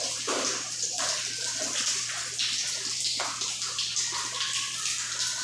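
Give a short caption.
Steady background hiss in a meat cutting room over a low hum, broken by a few sharp knocks.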